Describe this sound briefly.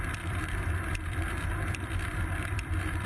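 Steady, loud wind rush and low road rumble picked up by a GoPro Hero 2 mounted on a bicycle's seat post while riding, unchanging throughout.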